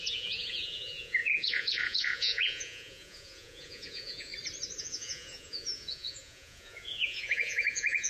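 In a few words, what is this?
songbird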